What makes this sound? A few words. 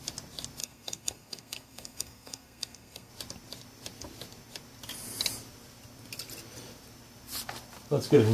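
switch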